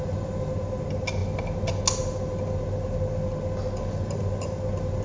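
A few small clicks and taps of hands fitting a cable and a part into a slot under a frame tube, the sharpest about one and a half seconds in, over a steady hum.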